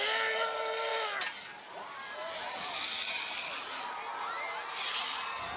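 A long held yell lasting about a second and a half, followed by a crowd of adults and children shouting and cheering.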